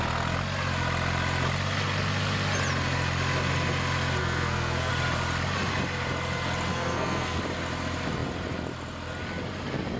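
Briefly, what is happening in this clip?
Kubota L39 tractor's three-cylinder diesel engine running steadily.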